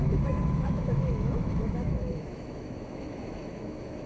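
Low rumble of a moving train heard from inside the carriage, with faint, indistinct voices. About two and a half seconds in, the rumble cuts off and gives way to the quieter, even hum of a large station hall.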